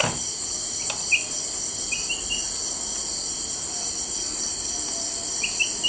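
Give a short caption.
Steady chorus of crickets.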